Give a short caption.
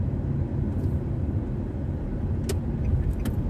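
Car driving, with steady engine and tyre rumble.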